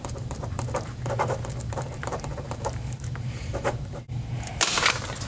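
A steady low hum with many scattered light clicks and rustles over it.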